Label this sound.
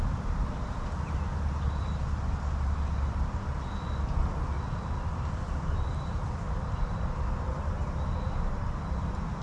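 train horn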